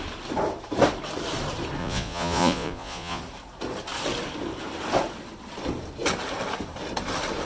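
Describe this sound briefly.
Manual concrete work: knocks, clatter and scraping of buckets and hand tools in wet concrete.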